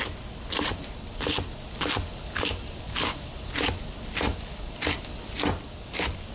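Kitchen knife chopping broccoli rabe on a wooden cutting board: an even run of about thirteen sharp knocks of the blade on the board, a little under two a second.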